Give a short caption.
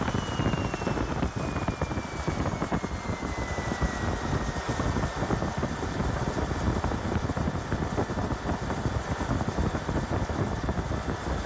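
Small 50 mm model jet turbine (13 N thrust) running on a test stand, with a high whine over a jet roar.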